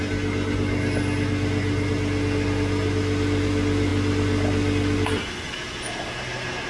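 Petrol pump dispenser humming steadily while topping up a fuel tank to the brim, then cutting off with a faint click about five seconds in.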